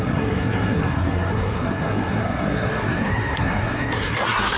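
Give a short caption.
A steady low rumble.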